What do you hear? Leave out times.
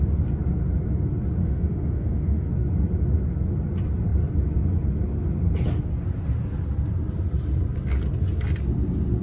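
Steady low rumble of a double-decker commuter train running along the line, heard from inside the passenger car.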